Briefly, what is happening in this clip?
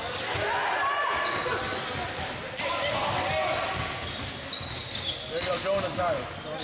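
Indoor volleyball play on a hardwood gym court: scattered ball hits and bounces over a constant murmur of voices and calls from players and onlookers, echoing in the gym.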